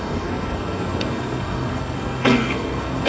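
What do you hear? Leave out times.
A person coughing.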